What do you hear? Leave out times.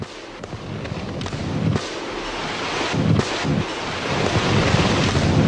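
Delay-timed rock-blasting charges going off one after another, a rolling run of explosions that grows louder, with several stronger surges.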